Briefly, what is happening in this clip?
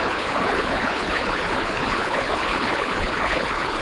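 Fast-flowing river running over rocks and small rapids: a steady, even rush of water.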